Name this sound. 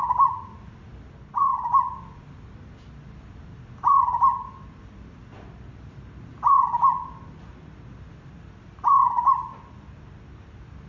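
zebra dove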